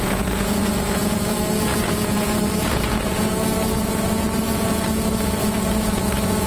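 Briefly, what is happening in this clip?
DJI Phantom quadcopter's four brushless motors and propellers buzzing steadily in flight, heard close up from the camera on its airframe.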